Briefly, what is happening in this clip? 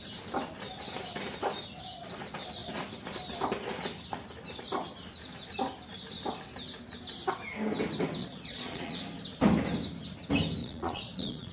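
Hen and her chicks: the chicks peep constantly in quick, high, falling cheeps, while the hen clucks low now and then.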